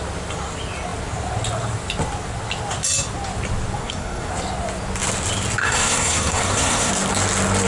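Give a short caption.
A spoon clinking a few times against a glass plate while eating.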